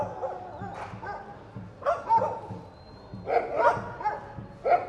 Valparaíso is a city of dogs, they're all over the place. Here at Plaza el Descanso, an bunch of them seems to have fun chasing cars at night. It's not clear what exactly attracts them, maybe the sound of the brakes, tyres or something inaudible to humans, however, they attack really tough, biting the wheels jumping against he running vehicle. People seem to be used to this spectacle, it doesn't draw much attention at all.